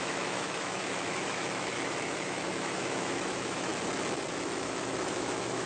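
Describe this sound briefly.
AT-6 Texan's Pratt & Whitney R-1340 radial engine and propeller heard from inside the cockpit, running steadily under power through aerobatic manoeuvres, with a faint whine that drifts slightly in pitch.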